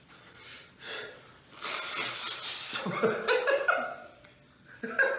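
A man blowing his nose into a paper napkin, with a couple of sniffs and then one long blow of about a second; his nose is running from very hot chili sauce. Brief voice sounds follow the blow.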